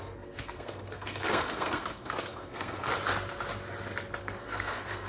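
Plastic bag of shredded cheddar cheese crinkling and rustling as it is handled and opened, with a sharper crackle about one and a half seconds in.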